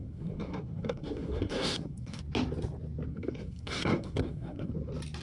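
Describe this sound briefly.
Screwdriver and plastic pry tool working on the plastic housing of a TP-Link EAP660HD access point: scattered clicks, scrapes and small rattles of screws and plastic parts. Several louder knocks stand out.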